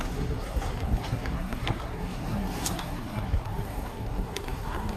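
Wind rumbling on the microphone, a steady low rumble with scattered light ticks and clicks over it.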